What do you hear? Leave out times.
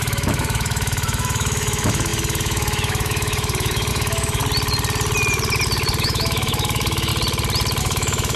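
A small motor running steadily with a constant hum, with sharp clicks scattered through the first two-thirds.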